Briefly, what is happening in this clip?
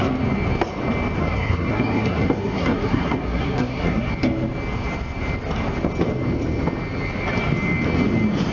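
Escalator running: a steady mechanical rumble with a thin, steady high-pitched whine over it.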